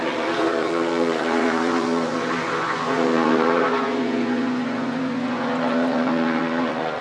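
Blimp's propeller engines droning steadily, a constant pitched hum that swells slightly about three and a half seconds in.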